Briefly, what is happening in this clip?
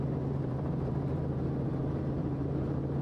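Helicopter running steadily in flight, a loud even drone with a strong low hum, heard from inside the cabin.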